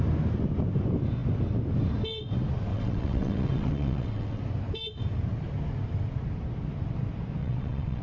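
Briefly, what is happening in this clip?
Steady low engine and road rumble of a motorcycle riding in slow traffic close behind a jeepney.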